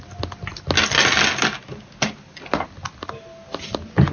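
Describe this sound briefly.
Fingers tapping rapidly on a tablet's touchscreen keyboard: a quick, irregular run of soft taps and clicks.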